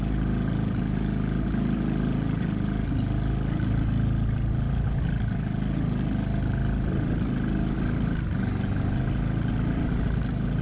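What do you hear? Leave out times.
A junior dragster's single-cylinder engine running at a steady idle, heard up close from the car.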